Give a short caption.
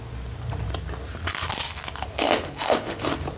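Close-miked eating of a crisp cracker.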